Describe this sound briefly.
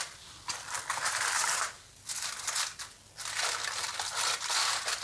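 Cling film and the aluminium foil beneath it crinkling faintly in short on-and-off rustles as hands smooth the wrap and tuck its edges down into a foil-lined tray.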